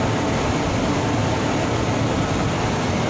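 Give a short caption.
Fire truck's diesel engine running steadily at a constant speed, a loud, unchanging drone.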